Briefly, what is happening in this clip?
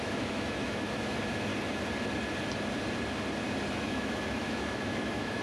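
Fendt Ideal 9T combine harvesting soybeans, its engine and threshing machinery running steadily under load with a constant hum and whine.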